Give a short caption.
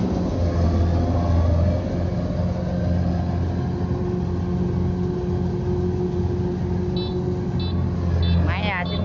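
Kubota DC-93 Extra combine harvester working at close range, cutting and threshing rice: a loud, steady low drone of engine and threshing machinery with chopped straw being thrown out the back.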